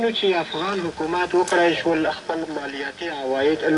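Belarus-59 tube radiogram tuned to a shortwave station: a voice talking in a foreign language comes from its loudspeaker, starting suddenly at the beginning and running on.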